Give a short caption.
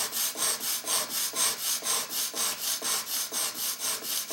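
Steel chisel bevel scrubbed rapidly back and forth on a DMT diamond sharpening stone, held at a fixed angle in a General sharpening jig.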